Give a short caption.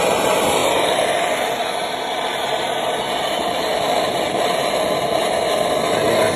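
Handheld Rothenberger Multigas 300 gas torch burning with a steady hiss as its flame is played into a cylinder bore, heating a seized engine block to free the pistons.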